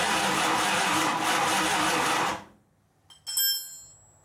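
Starter cranking the Chrysler 360 V8 without it catching: the engine is not firing because the ignition key switch is not making contact. The cranking stops about two and a half seconds in, followed by a short metallic clink that rings briefly.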